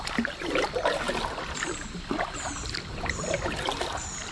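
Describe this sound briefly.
Kayak paddle strokes splashing and dripping water.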